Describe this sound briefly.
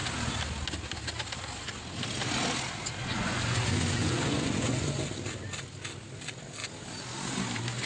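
Stick (arc) welding crackling as weld is laid onto a worn splined shaft on a motorcycle engine case, building the shaft up so new splines can be cut. An engine-like rumble swells and fades a few times underneath.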